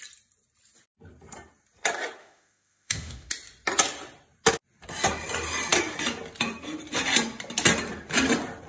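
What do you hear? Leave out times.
A pressure cooker being loaded.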